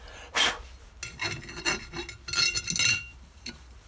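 Metal starter ring gear being handled on a Briggs & Stratton flywheel: two short scrapes, then a run of metallic clinks and rubbing with brief ringing as the ring is seated, the loudest clank about three seconds in.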